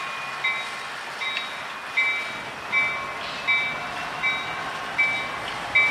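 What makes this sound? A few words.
railroad bell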